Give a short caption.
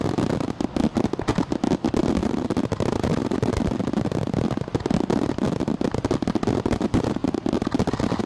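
Aerial fireworks shells bursting in a dense, continuous barrage of rapid bangs and crackle.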